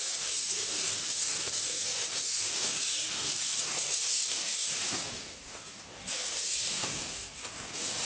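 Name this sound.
packing machine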